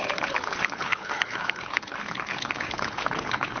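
An outdoor audience applauding, with a few voices calling out over the clapping.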